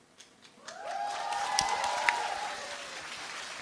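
Audience applauding, starting about a second in after a brief hush and slowly dying down.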